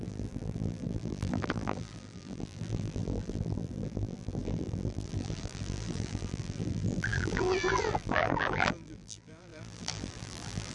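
Wind buffeting the microphone with a heavy low rumble, over the background of a busy beach with people's voices. About seven seconds in, a high wavering voice calls out for a second or so.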